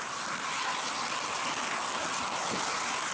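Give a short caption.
HO gauge model train rolling on sectional track, heard from a camera car riding on it.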